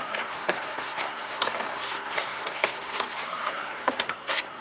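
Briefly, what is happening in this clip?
A paper towel wiping a plastic headlight and turn-signal lens dry: faint rubbing and rustling.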